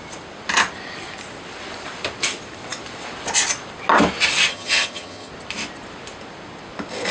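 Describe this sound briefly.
Laser-cut plywood sheets and parts of a UGears wooden model kit handled on a table: scattered clicks, taps and rustling, with a few sharper knocks.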